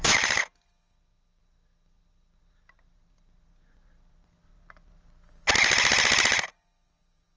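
Airsoft rifle firing on full auto from close to the microphone: a short burst just after the start, then a longer burst of about a second some five seconds later.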